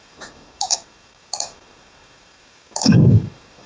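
Computer mouse clicks: two close together about a second in and another a little later, as meeting-software controls are worked. About three seconds in comes a short, louder, duller knock.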